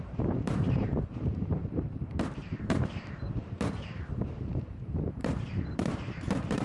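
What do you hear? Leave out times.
Fireworks display.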